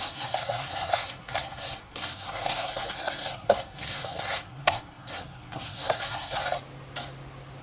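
Wooden spoon stirring and scraping thin vermicelli in olive oil in a frying pan as the vermicelli is toasted, in irregular strokes with light clicks, which stop about six and a half seconds in.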